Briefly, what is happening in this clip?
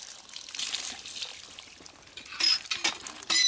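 Water running from a tap.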